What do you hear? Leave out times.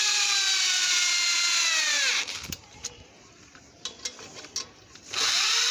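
Corded electric drill, hammer action switched off, spinning a 10 mm socket to run a nut down onto the bolt of a steel dish-mount bracket.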